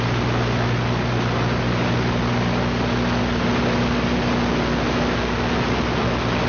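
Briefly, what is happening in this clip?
Steady videotape hiss with a low electrical hum underneath, unchanging throughout: the noise of a blank gap in a VHS recording.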